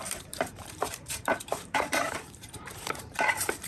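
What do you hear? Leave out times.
Wooden spatula knocking and scraping against an aluminium pan as raw fish steaks are turned over with spices and oil.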